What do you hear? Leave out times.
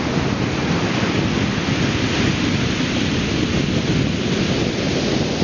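Black Sea surf breaking on a sandy beach.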